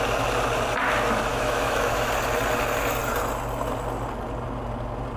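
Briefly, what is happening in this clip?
Fellow Ode flat-burr coffee grinder running under a load of whole beans.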